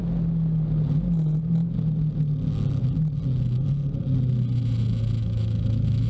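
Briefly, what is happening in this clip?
Motorcycle engine running on the road, heard close up from a tank-mounted camera, with wind rumble on the microphone.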